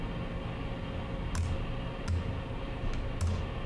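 Three faint computer mouse clicks, spaced irregularly, over quiet room tone.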